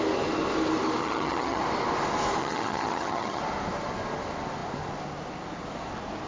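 Articulated lorry with a refrigerated trailer driving past close by, a steady engine and tyre noise, with a short hiss about two seconds in.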